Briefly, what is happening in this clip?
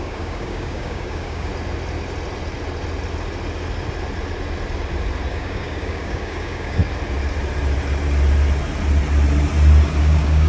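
Railway station ambience with a regional train moving on a far platform.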